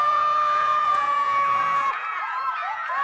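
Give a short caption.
Group of children shouting and cheering together in long, high-pitched held screams, one after another.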